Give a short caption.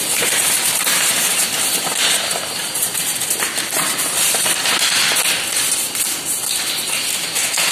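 Sheet of white paper being folded and creased by hand.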